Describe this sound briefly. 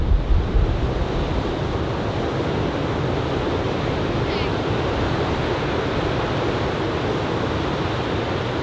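Chest-high typhoon swell breaking on a sandy beach, a continuous wash of surf.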